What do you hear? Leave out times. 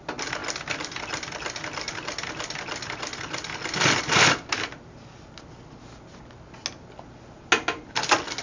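Industrial sewing machine on a servo motor stitching through a thick layer of leather, foam and nylon, in two runs of rapid needle strokes, each begun with a sharp knock.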